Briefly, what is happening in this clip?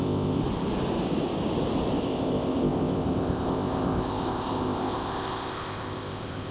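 Ocean surf breaking and washing up over the sand in a continuous rush.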